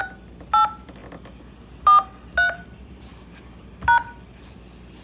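Five telephone keypad touch-tones, short two-note beeps spaced unevenly over about four seconds: a phone PIN, 6843, keyed in and then the pound key, answering an automated phone menu's prompt.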